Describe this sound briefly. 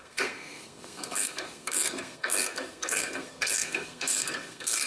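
Hand ratchet with a socket turning out a caliper mounting bracket bolt.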